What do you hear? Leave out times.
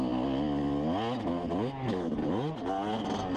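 Yamaha YZ250's single-cylinder two-stroke engine under load while riding a motocross track, revving up and dropping in pitch several times as the throttle is worked.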